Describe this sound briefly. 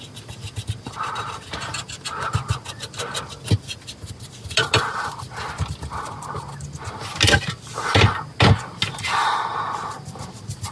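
Stiff paintbrush dabbing and scrubbing paint stripper into the painted steel clamp, rails and springs of a Dunlop M15 bicycle saddle.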